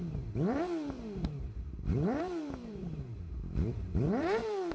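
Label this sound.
motorcycle exhaust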